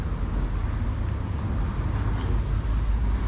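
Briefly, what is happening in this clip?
Street traffic.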